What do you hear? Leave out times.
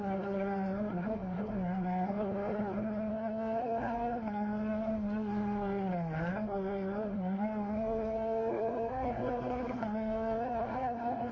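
Engine of a Renault rally car heard from inside the cockpit, running hard at high revs.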